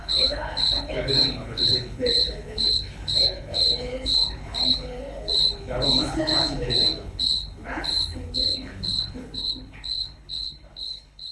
Casa de Gustavo, Montevideo, Uruguay - grillo en casa
after a short state of uncertainty the cricket carries on with it´s concert and the family is preparing dinner